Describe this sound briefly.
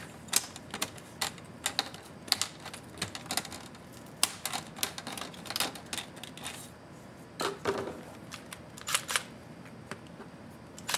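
Plastic clips of an MSI GE70 laptop's display bezel clicking and snapping as the bezel is pried off the screen lid, many sharp clicks at uneven intervals.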